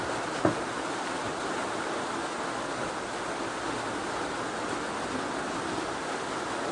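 Steady background hiss, with one short click about half a second in.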